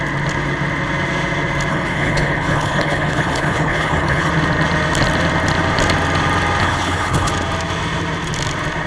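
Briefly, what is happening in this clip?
Motorcycle engine running while riding, its pitch rising and falling slowly with the throttle over a steady rushing noise.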